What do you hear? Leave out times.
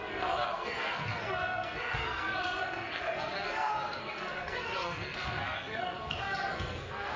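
Basketball game in a gymnasium: a ball bouncing on the court amid many overlapping voices, echoing in the large hall.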